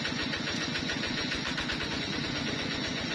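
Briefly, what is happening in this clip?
An engine running steadily, with a fast, even pulse.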